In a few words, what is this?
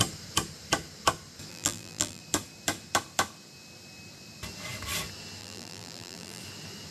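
hammer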